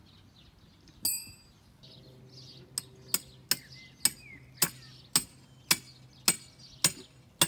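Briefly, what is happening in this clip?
Hammer driving nails into a wooden pole frame.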